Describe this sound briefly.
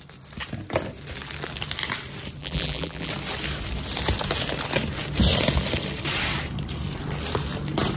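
Plastic packaging crinkling and tearing as a parcel in a black plastic mailer bag is cut open and unwrapped by hand, down to bubble wrap.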